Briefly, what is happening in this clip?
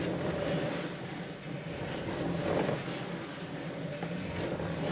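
Spirograph-style drawing machine running, its rotating wooden discs and pen arm giving a steady mechanical hum.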